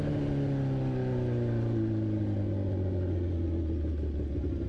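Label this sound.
motorcycle engine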